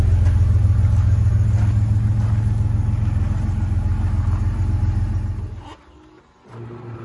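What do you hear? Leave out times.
The Porsche 911 Turbo's 3.3-litre turbocharged flat-six idling with a steady low rumble.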